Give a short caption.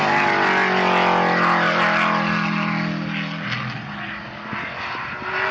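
An ARCA stock car's V8 engine at racing speed, its pitch climbing on each acceleration and dropping as it lifts and shifts through the corners.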